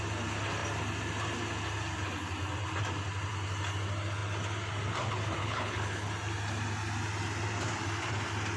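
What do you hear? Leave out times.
Diesel engines of hydraulic excavators running steadily at the worksite, with a few short knocks.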